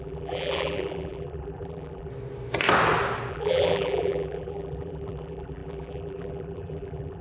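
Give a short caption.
Pool balls being struck on a pool table.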